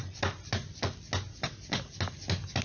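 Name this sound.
tabletop knocks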